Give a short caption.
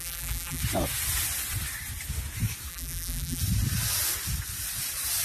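Dry rice straw rustling as paddy stalks are pulled and handled at a straw stack, a hissing crackle with a couple of sharper snaps, over a low uneven rumble.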